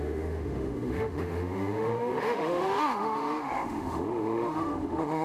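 Yamaha XJ6 motorcycles' 600 cc inline-four engines revving hard under wide throttle, pitch climbing and dropping several times, with a sharp rise and fall about three seconds in.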